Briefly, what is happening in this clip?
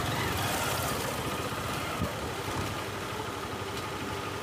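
Small motorcycle engine running quietly at low speed as the bike rolls over cobblestones.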